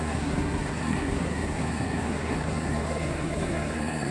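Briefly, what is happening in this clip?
Allis-Chalmers 185 tractor engine running at a steady speed.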